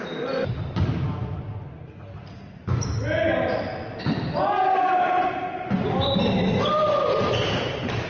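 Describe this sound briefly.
Players' shouts and calls mixed with sharp slaps of a volleyball being hit and bouncing on the hardwood floor, echoing in a large gymnasium.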